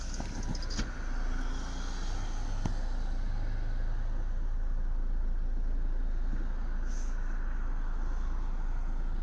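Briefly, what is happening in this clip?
Steady low rumble of a car's engine and road noise, heard from inside the car's cabin while it drives.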